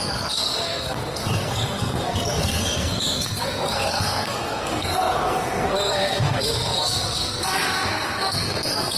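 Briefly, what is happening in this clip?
Basketball game on a hardwood court: the ball being dribbled and bouncing, with players' indistinct calls, all echoing in a large hall.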